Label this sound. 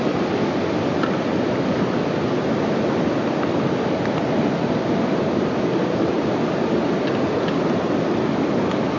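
water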